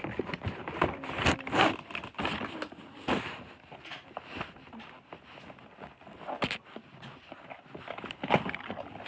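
Toy packaging being handled and worked open: irregular crackling and rustling with sharp clicks.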